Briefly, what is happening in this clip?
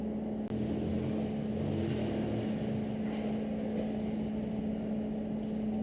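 Steady machine hum with one constant low tone.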